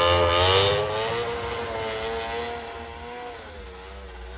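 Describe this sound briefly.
Snowmobile engine revving as it pulls away, its pitch wavering up and down with the throttle.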